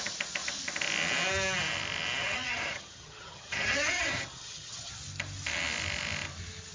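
Garden hose spray nozzle spraying water onto a horse and wet concrete, a steady hiss that swells and dips as the spray is moved. A few short wavering high-pitched calls sound over it, around one and a half and three and a half seconds in.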